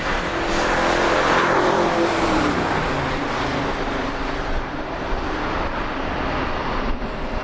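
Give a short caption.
Jet engines of a Boeing 757-300 on its landing rollout: a loud, steady rush.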